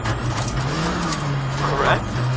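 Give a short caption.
Rally car engine heard from inside the cockpit, its note rising and falling over and over as the driver works the throttle, over a steady rush of tyres on a gravel road.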